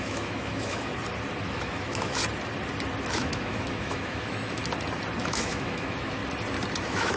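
Paperboard tissue box being handled and its perforated top torn open: scattered sharp clicks and crackles, the loudest about five and a half seconds in and a quick run of them near the end, over a steady background hum.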